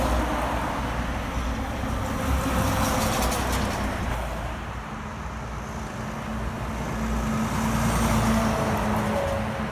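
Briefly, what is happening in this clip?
Highway traffic going by: heavy diesel trucks and cars pass one after another, each swelling and fading with engine drone and tyre noise.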